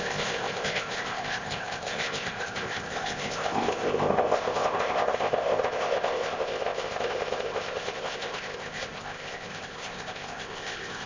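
Solid tube ice dropping from a 3-ton-a-day tube ice machine's outlet and clattering into a plastic basin as the machine harvests, over the steady running of the machine. The clatter grows louder about three and a half seconds in and eases off again near the end.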